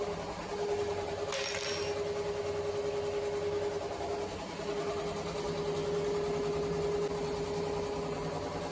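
Ricoma multi-needle embroidery machine stitching, a steady hum with a fast even rhythm. A sharp metallic clink about a second in and a knock near the end come from the metal embroidery hoop and frame being handled.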